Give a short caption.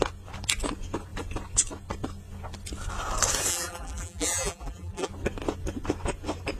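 Crispy fried chicken being bitten and chewed close to the mouth, the battered crust crunching and crackling, with several louder bites spread through.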